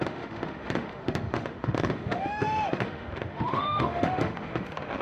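Aerial fireworks going off in a rapid, continuous run of bangs and crackles. Two short rising-and-falling tones sound over them about two and three and a half seconds in.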